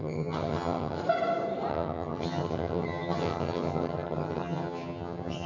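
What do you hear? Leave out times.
Echoing sports-hall ambience of chattering voices with sharp knocks of shuttlecock hits from play on the courts.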